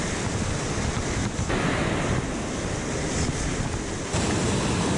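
Rough sea surf breaking and washing against rocks, a loud, continuous rushing.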